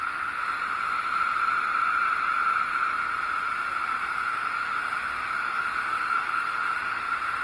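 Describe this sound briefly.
Steady rush of a waterfall close by, water pouring down onto rock.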